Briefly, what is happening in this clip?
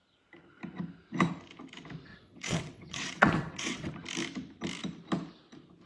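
Spanner working the collet nut of a Festool router to loosen and change the bit.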